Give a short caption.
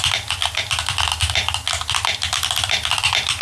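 Rapid, continuous typing on a Feker Machinic 02 mechanical keyboard with Gateron Milky Yellow Pro linear switches and POM keycaps. The board is modded with PE foam and tape, and its stabilisers are lubed with Super Lube.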